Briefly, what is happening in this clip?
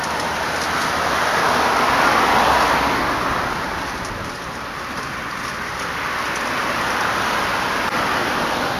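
Road traffic.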